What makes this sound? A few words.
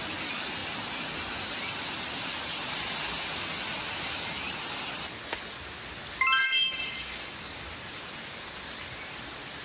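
air pump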